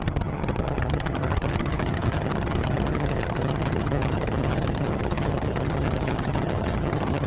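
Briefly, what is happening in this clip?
Steady wind rush buffeting the microphone, over the road and engine noise of a Kymco KRV 180 TCS scooter being ridden at speed.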